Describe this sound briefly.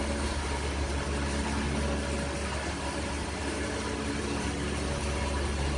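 Cattle-feed processing machinery running steadily with a constant low drone.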